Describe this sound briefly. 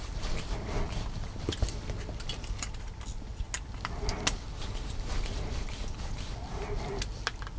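Phillips screwdriver driving small screws into a plastic servo mount: scattered light clicks and ticks of the driver tip and the handled parts.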